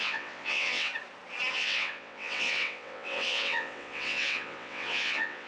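Baby chimpanzee calling in a regular series of breathy, raspy sounds, a bit more than one a second.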